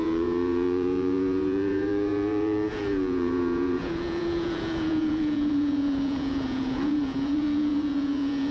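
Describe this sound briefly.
Motorcycle engine heard onboard at track speed, its pitch swelling and easing gently with the throttle through the corners.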